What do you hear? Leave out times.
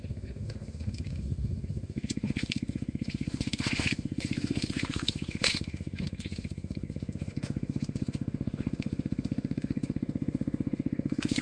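Wet mud squelching and water dripping and splashing as hands grope through a drained pond bed for fish, with scattered sharp splats.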